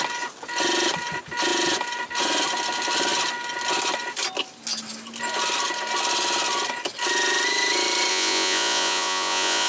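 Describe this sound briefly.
A Juki sewing machine stitching a zipper seam in short runs, with sharp clicks between them.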